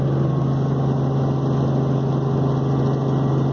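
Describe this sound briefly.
Helicopter engine and rotor running at takeoff power, heard from inside the cabin as a loud, steady drone with a strong low hum.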